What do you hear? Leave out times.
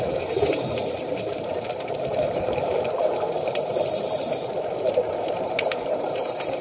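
Underwater sound of scuba divers' exhaled regulator bubbles, a rushing, gurgling wash that comes in bursts.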